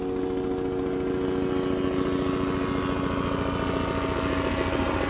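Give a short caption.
News helicopter flying past.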